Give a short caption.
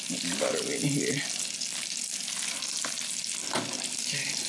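Steady sizzle of food frying in a hot pan, with a spoon stirring in a pot and knocking or scraping against it a few times as butter, lemon zest and fresh dill are mixed into cooked rice.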